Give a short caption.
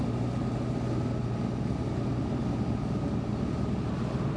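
Diesel pickup truck engines running loud at the drag strip starting line.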